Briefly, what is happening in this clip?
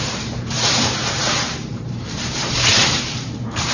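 Tissue paper rustling and crinkling as it is pulled open inside a shoe box, coming in several swells.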